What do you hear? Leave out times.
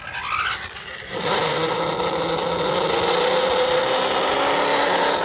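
A vehicle's motor running.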